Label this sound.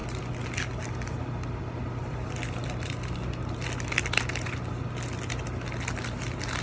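foil balloon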